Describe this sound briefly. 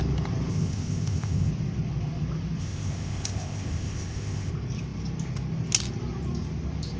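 Battery-powered toy train's small electric motor and plastic gears running with a low, steady whir, as the wheels spin while it is held.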